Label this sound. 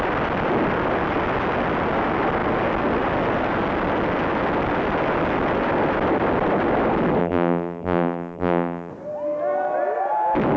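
firecrackers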